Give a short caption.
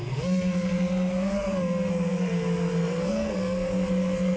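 FPV racing quadcopter's four Rotor Riot 2207 2450kv brushless motors spinning 5-inch tri-blade props, a whine that rises and falls quickly with the throttle.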